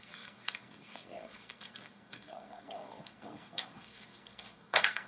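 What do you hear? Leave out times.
Playing cards being handled and shuffled: a run of sharp card snaps and flicks.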